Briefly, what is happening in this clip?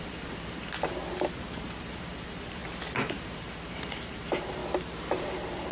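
Baseball trading cards being flipped through by hand and set down on a wooden table: faint, irregular light clicks and taps.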